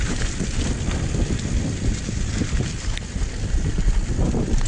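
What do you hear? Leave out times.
Wind buffeting the bike-mounted camera's microphone over the rumble and rattle of a mountain bike rolling fast down a dirt singletrack, with a few sharp knocks from the bike over bumps.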